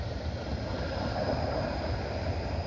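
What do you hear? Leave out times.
A two-car tram set rolling along street track as it approaches.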